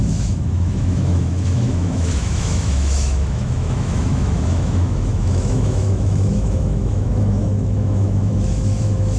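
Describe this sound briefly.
Sportfishing boat's engines running with a steady low drone, while sea water churns and splashes against the stern in repeated rushes.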